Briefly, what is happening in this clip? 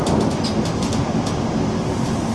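DB Class 425 electric multiple unit running, heard from inside the driver's cab.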